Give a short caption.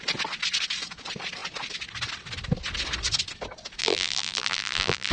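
A broom sweeping a floor: quick, repeated scratchy strokes of the bristles.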